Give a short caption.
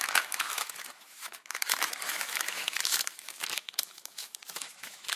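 Baking parchment paper crinkling and rustling in several long stretches as it is peeled back from a baked cheesecake, with a few sharp ticks in the later part.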